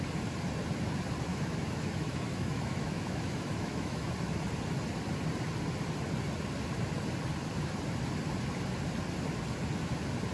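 A river's fast, fairly strong current flowing, a steady rushing noise that stays even throughout.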